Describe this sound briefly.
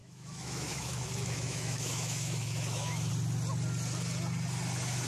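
Beach ambience on a pebble shore: small waves lapping and washing over the pebbles, with people's voices, under a low steady rumble.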